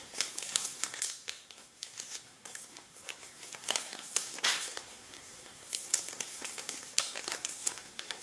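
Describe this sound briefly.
Kami origami paper rustling and crinkling as hands fold and crease it, a run of irregular sharp crackles.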